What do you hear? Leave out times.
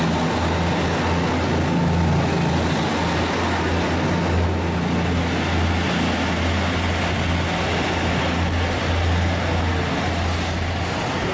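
KiHa 85 series diesel railcars pulling out of the station, their Cummins diesel engines running with a steady low drone as the cars pass close by and the train draws away.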